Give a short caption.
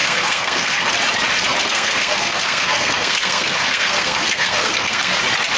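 Vintage Hornsby-Ackroyd hot-bulb oil engines running: a steady mechanical clatter with many light, metallic clicks.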